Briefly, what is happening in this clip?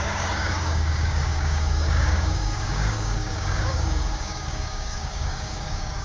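Heavy truck engine running under load as it tows a van through deep snow on a tow line.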